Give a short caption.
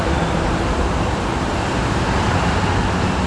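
Steady low rumble of idling vehicle engines and road traffic, with a faint steady hum running through it.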